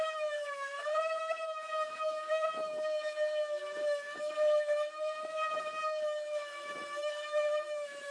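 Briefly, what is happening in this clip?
Corded Chicago Electric (Harbor Freight) random-orbital DA sander with 80-grit paper running on a steel car door, stripping paint down to bare metal.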